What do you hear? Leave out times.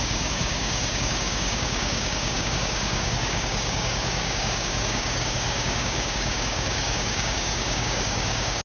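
Shelled corn pouring from a grain auger into a semi's grain trailer, a steady rushing hiss, over the steady running of the John Deere B tractor's two-cylinder engine driving the auger.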